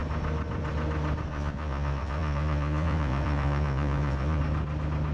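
An engine running steadily, a low hum with a fast even pulse.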